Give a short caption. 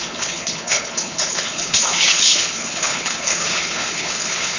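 Thin slices of raw pork belly sizzling in a hot pan.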